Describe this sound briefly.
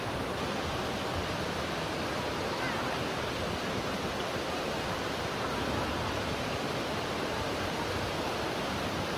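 Water pouring over a low concrete weir: a continuous, even rushing.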